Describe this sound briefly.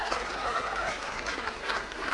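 Audience applauding, a dense steady patter of many hands clapping.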